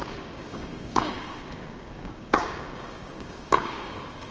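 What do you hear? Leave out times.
Tennis ball struck back and forth with rackets in a baseline rally.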